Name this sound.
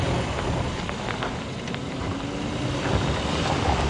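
pickup truck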